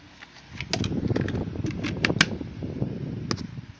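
Handling noise: rubbing and rustling with about half a dozen sharp clicks and taps. It starts about a second in and stops near the end.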